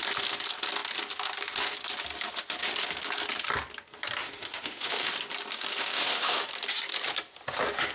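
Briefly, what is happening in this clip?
Metallic anti-static bag crinkling and rustling as a motherboard is handled and slid out of it, a dense run of crackles, with a few dull knocks.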